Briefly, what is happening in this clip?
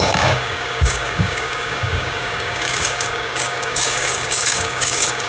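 Small clicks and taps of metal tweezers and small items handled on a tabletop.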